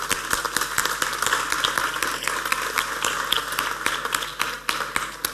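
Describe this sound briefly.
Audience applauding, with many sharp individual claps.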